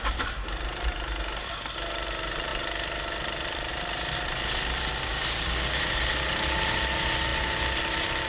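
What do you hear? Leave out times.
Onboard sound of a racing kart's Honda 270cc single-cylinder four-stroke engine running under load. Its pitch falls and climbs again repeatedly as the driver lifts and reapplies throttle through the corners.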